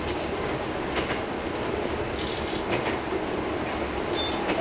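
Tsugaru Railway diesel railcar running along the line, heard from inside the passenger cabin: a steady rumble of engine and wheels, with a few clicks of the wheels over rail joints.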